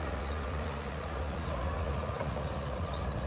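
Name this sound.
bulldozer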